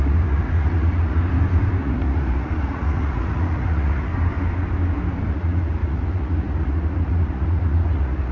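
Steady low rumble with an even hiss of background noise, unchanging throughout.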